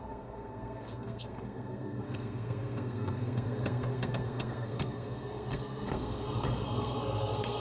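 Hands knocking on the inside of a car window: a handful of sharp knocks, mostly in the second half, over a low steady hum that slowly grows louder.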